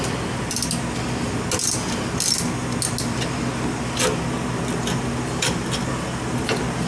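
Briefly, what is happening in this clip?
Hands working a V-belt onto the metal pulleys of a Mercruiser 3.0 sterndrive engine: scattered light metallic clicks and clinks at uneven intervals, over a steady low hum.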